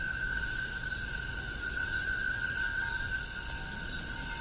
Harmony farm, Choma, Zambia - night sounds in summer
sounds at night in the summer months...